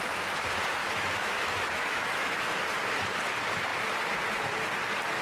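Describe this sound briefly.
Concert audience applauding as the soloists walk on stage.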